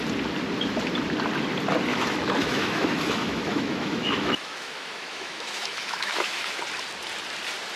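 Steady rush of wind on the microphone mixed with water splashing among the pier pilings as a hooked redfish is played at the surface. About four and a half seconds in it drops suddenly to a quieter wash of lapping water.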